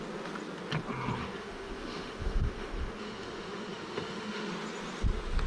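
A crowded colony of honey bees buzzing in a steady hum around a swarm-trap box opened for its combs to be lifted out. A sharp click sounds about half a second in, and a low rumble comes in near the end.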